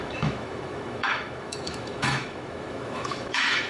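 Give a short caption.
Ceramic dishes and tableware being set down on a table: a series of separate clinks and knocks.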